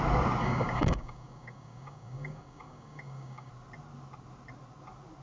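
Steady car cabin noise ends with a single loud thump about a second in, a car door being shut. After that, inside the closed, idling car, the indicator relay ticks steadily, a little under three clicks a second, the hazard or turn-signal flasher left running.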